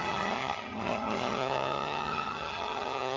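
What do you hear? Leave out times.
Pickup truck doing a burnout.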